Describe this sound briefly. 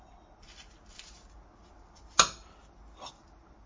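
Light clicks, taps and soft rustles of kitchen items being handled.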